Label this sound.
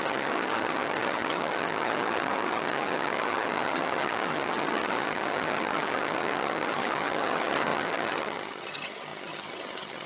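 metal pipe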